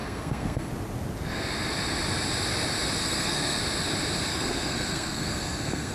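A long, steady breath exhaled close to the microphone, starting about one and a half seconds in and fading near the end, over a low rumble and a couple of soft knocks from the body shifting on the mat.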